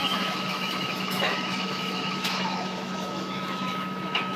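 Metal lathe running with a steady hum and a thin, constant whine as a tool bit cuts the bearing bore of a motorcycle wheel hub, with a few sharp ticks.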